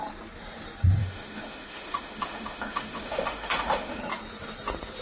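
Sink tap running a thin steady stream of water onto a washable vacuum filter being rinsed. A dull thump comes about a second in, and a sharp click about three and a half seconds in.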